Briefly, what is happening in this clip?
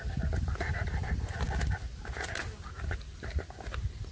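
German Shepherd gnawing a meaty bone, with a few sharp cracks from the bone and panting breath.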